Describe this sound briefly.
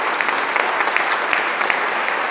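A church congregation applauding.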